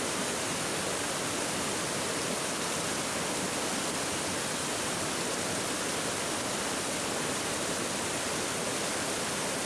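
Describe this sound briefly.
Spring-fed mountain stream cascading over rocks: a steady, even rush of falling water.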